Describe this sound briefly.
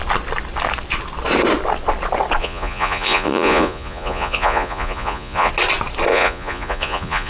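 Close-miked chewing of spicy soupy tteokbokki: soft, wet chewing and mouth sounds, with a few short louder noisy sounds spread through.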